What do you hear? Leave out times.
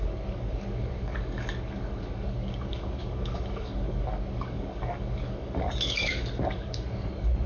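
A wooden spoon scraping and knocking on a wooden plate as leftover rice is gathered up: a few short, separate scrapes.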